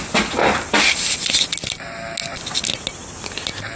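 Footsteps and scattered sharp clicks and knocks, with a faint short tone about halfway through.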